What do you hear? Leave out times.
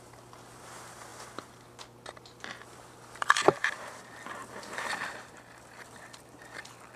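Tall grass and dry brush rustling and crunching close against the body and helmet camera as the player pushes through the vegetation, with scattered small snaps.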